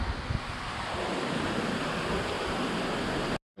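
Steady rush of water pouring from the spouts of a Venetian lion-head fountain and splashing into its basin, breaking off suddenly for a moment near the end.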